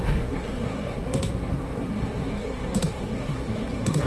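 A computer mouse clicking about six times at irregular intervals, with two clicks close together near the end.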